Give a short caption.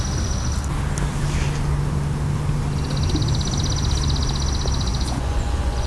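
Outdoor ambience.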